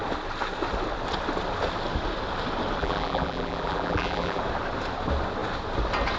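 Water pouring from a pipe into a concrete tank, with people splashing and kicking in it; several sharp splashes stand out, a loud one about four seconds in.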